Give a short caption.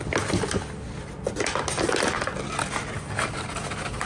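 Parchment paper crackling as it is gathered up.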